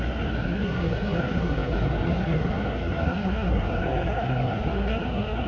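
Taichung Metro Green Line driverless EMU pulling out of the station and accelerating away, a steady rail running noise with a motor whine that rises slightly in pitch as it gathers speed.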